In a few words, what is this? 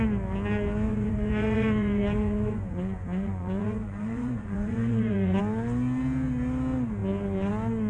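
snowmobile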